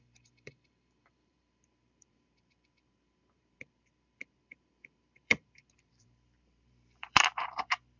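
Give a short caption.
Light scattered clicks and taps of a soldering iron's desoldering tip and hands against a circuit board clamped in a metal vise.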